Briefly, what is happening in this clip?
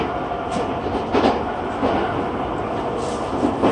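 Interior running noise of a Nagoya Municipal Subway N3000-series train at speed, with repeated clicks of the wheels over rail joints.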